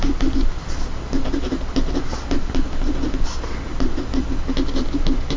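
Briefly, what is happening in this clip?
A pen drawing on paper: many short, quick scratching strokes as the tip is worked back and forth over the sheet, with brief pauses now and then.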